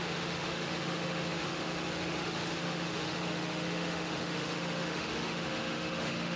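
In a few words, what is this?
sawmill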